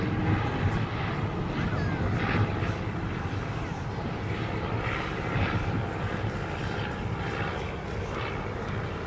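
Vintage light propeller aircraft flying overhead, their piston engines running steadily in a continuous low drone, with faint voices of onlookers mixed in.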